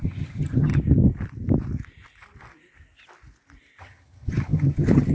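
Footsteps crunching over dry ground and brush close to the microphone, irregular and heavy in the low end; they stop a little over one and a half seconds in and start again near the end.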